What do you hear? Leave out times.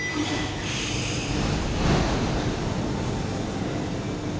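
Underground metro train pulling into the platform and braking to a stop.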